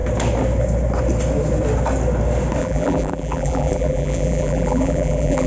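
Steady hum of a shop interior with a constant tone, broken by scattered clicks and knocks of a cardboard box and foam packaging being handled on the counter, the sharpest about three seconds in.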